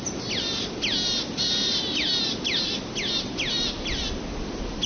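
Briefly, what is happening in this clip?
Small birds chirping and calling over steady outdoor background noise.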